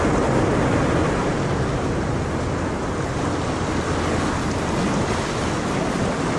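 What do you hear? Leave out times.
Ocean waves breaking on a shore.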